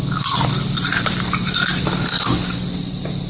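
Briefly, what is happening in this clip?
Calbee Honey Butter potato chips bitten and chewed close to the microphone: sharp, crisp crunches in clusters.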